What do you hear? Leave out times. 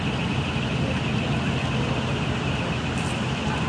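Large diesel truck engine idling steadily, a constant low rumble with a steady high-pitched whine over it.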